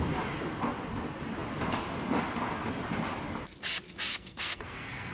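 Three quick, loud hisses from a spray bottle misting cleaner onto a car's armrest, about three and a half seconds in, with a hand rubbing and scrubbing at the upholstery before and after.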